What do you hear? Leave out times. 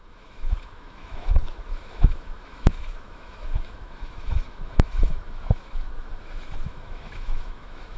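Wind buffeting the microphone in irregular gusts.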